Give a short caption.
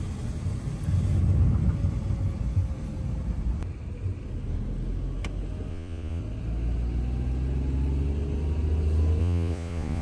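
Car cabin noise while driving on a wet road: engine and tyre rumble.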